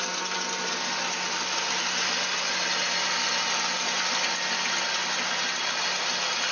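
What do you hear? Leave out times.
ZYL-250 screw and bonded-washer assembly machine running at full output of about 460 pieces a minute: a dense, steady mechanical rattle of parts moving through the feeds and assembly head, with a constant hum under it.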